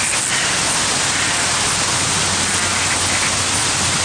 Sunday in the open countryside
Sunday afternoon in the open countryside, airy and calm.